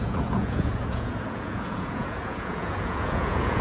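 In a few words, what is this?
road traffic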